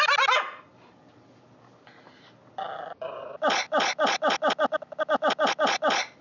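A small dog's bark, chopped and repeated in the manner of a meme edit. A rapid stutter falls in pitch at the start, and from about four seconds in comes a fast run of about fifteen identical short barks, about six a second.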